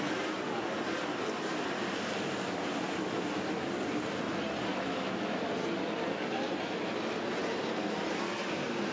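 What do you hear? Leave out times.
A pack of 410 sprint cars' methanol-burning V8 engines running around a dirt oval, a steady loud roar with engine notes that rise and fall as the cars circle and pass.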